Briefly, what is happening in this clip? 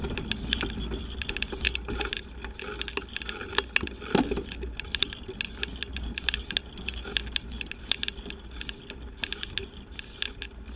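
Steady low rumble of wind on the microphone with many short knocks and rattles from a camera jolting along a rough dirt and grass track.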